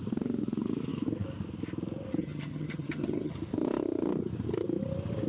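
Several dirt-bike engines running and revving on a trail, the nearest bike's engine loudest, with a stronger burst of revving about three and a half seconds in and a few scattered knocks.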